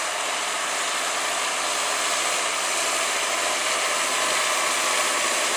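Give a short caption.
John Deere 7530 Premium tractor's six-cylinder diesel engine running steadily under load, pulling a five-furrow Lemken reversible plough.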